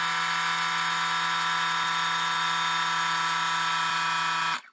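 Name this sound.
power tool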